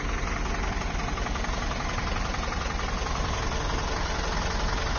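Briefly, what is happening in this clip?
Standard 460 tractor's diesel engine idling steadily, heard up close beside the engine with an even clatter.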